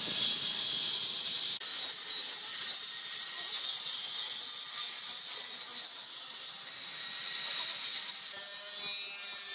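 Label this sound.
angle grinder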